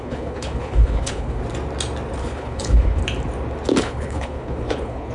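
Close-up eating sounds: crisp crunches and clicks of raw vegetables such as cucumber and fresh herbs being bitten and chewed, at irregular moments, with two low thumps partway through.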